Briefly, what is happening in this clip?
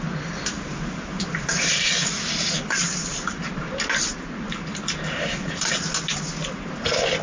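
Scattered light clicks and clinks of eating utensils against a bowl while soup noodles are eaten.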